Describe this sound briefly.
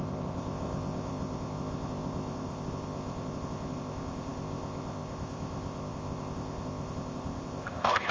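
Cessna 172SP's four-cylinder Lycoming engine and propeller droning steadily in flight, heard inside the cabin as a loud, even hum made of several steady tones.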